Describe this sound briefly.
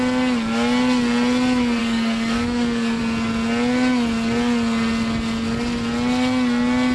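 V-Bat 3.0 model tail-sitter drone's ducted fan running steadily in an autonomous hover.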